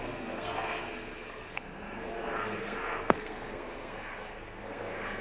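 Airbus H145 helicopter passing at a distance: a steady drone of rotor and engines. A single sharp click about three seconds in.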